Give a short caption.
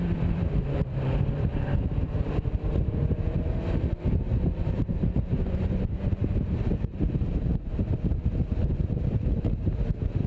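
Sports car's engine heard from the open cockpit under load, its pitch rising and falling as the car accelerates and eases off, over steady wind and road noise.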